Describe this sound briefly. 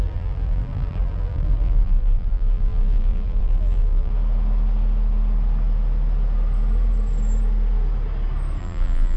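Hino 500 truck's diesel engine running while driving, heard from inside the cab as a steady low drone.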